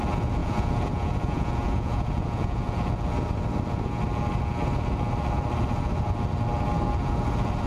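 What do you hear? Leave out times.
1988 Yamaha RD135Z two-stroke twin running at steady cruising speed while the motorcycle is ridden, with wind rush on the rider's camera microphone.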